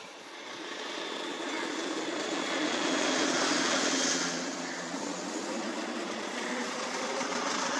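ÖBB S-Bahn electric multiple unit pulling out along the platform, its motors whining and rising slowly in pitch as it gathers speed, over a steady rolling rumble.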